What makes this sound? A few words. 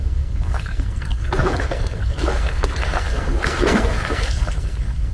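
water splashing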